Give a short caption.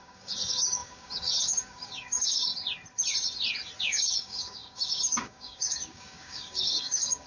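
Small birds chirping busily, many quick high chirps overlapping one another.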